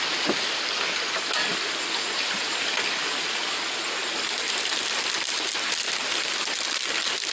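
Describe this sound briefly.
Steady rushing of a mountain stream.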